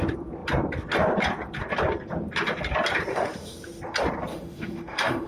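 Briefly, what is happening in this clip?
Ship's anchor chain clanking irregularly as it is heaved in, over a faint steady mechanical hum.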